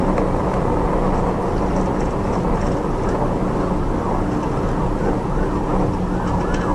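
Police cruiser in pursuit at speed: steady engine and road rumble, with a siren's fast rising-and-falling yelp coming through, plainest in the second half.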